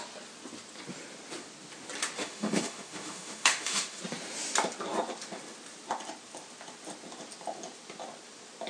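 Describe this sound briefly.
Chocolate Labrador gnawing on a bone, making scattered, irregular clicks and knocks of teeth against bone.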